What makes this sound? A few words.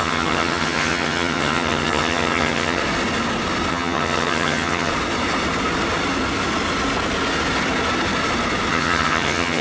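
freight train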